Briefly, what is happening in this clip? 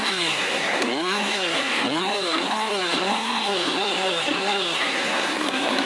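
Husqvarna 545 Mark II 50cc two-stroke chainsaw running after a pull start.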